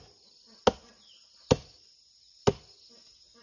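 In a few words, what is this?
tool strikes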